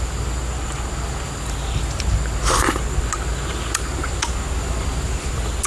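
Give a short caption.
Mouth sounds of someone eating honeycomb.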